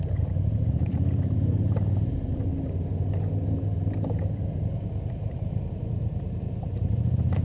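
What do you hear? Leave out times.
ATV engine running under load on a rough dirt trail.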